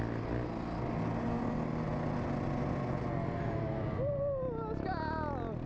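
Dirt bike and sport quad engines running close by, with an engine revving up and down over the last few seconds.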